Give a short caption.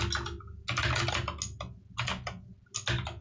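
Typing on a computer keyboard: quick runs of keystrokes broken by short pauses.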